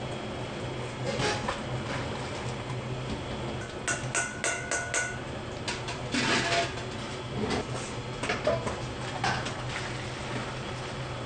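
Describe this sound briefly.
Kitchen clatter of dishes and metal utensils: scattered clinks and knocks.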